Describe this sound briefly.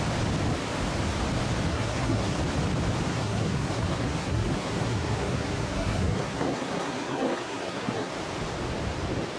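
Wind buffeting the microphone in uneven gusts, a low rumble that comes and goes, over a steady loud rushing hiss.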